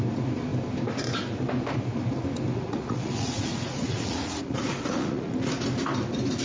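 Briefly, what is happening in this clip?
Metal spoon clinking and scraping against a steel pot as rice is mixed, with several sharp knocks.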